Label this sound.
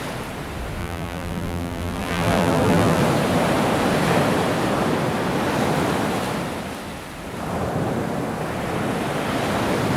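ocean waves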